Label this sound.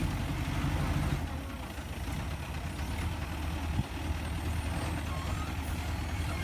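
dump truck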